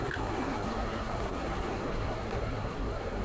equipment used: M-Audio MicroTrack II
Squeaky escalator in Peel Metro near the Rue Metcalfe exit